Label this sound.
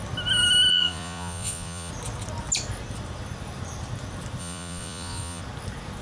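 monkey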